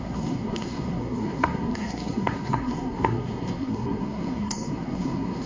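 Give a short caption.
Hands squishing and kneading chopped meat in a wet marinade.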